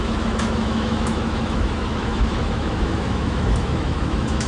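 A houseboat's engine running, a steady low hum under an even rush of noise, with a few light knocks.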